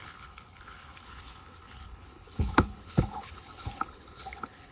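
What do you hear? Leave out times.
Hand-pump pressure sprayer squirting a thin stream of water into the soil of a potted jackfruit cutting, a steady trickle.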